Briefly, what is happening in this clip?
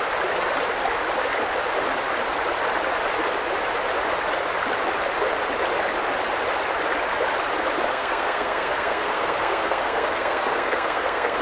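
Creek water running steadily: an even rush of flowing water that holds the same level throughout, with no other sounds.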